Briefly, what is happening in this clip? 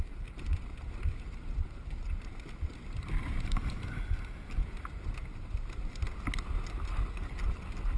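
Dog sled gliding over a packed snow trail: the runners scrape and hiss on the snow under a low rumble.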